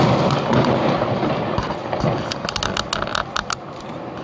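Aerial fireworks shells bursting. A loud boom at the start rumbles and echoes away, then a quick run of sharp crackling pops comes about two and a half to four seconds in.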